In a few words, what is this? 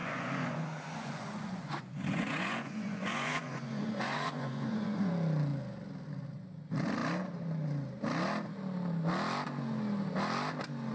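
car exhaust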